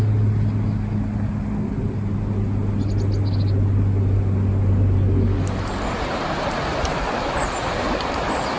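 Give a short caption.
A low, steady engine hum from a distant vehicle, with a few faint bird chirps.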